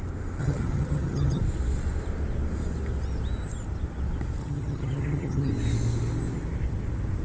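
Birds chirping with short, high calls scattered through, over a steady low rumble.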